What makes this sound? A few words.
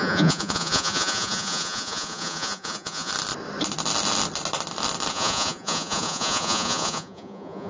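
welder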